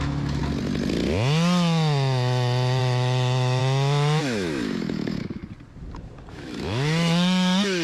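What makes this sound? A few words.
chainsaw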